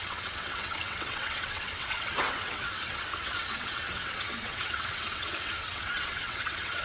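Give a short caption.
Steady water sound from the soundtrack of a projected video of a boat on a lake, played over loudspeakers in a large hall.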